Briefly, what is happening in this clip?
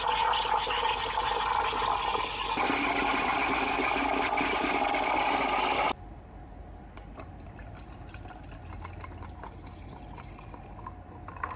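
Espresso machine steam wand hissing into a pitcher of milk as it froths.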